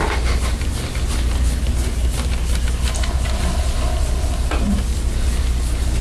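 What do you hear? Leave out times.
Steady low hum with a few soft clicks and a short rub, as a hard plastic scraping tool is worked over the skin of a shoulder in soft-tissue work.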